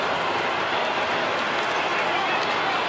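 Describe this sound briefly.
Steady background noise of a basketball arena on a TV broadcast.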